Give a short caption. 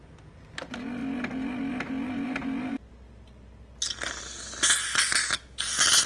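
A few clicks from a Keurig single-serve coffee brewer's lid.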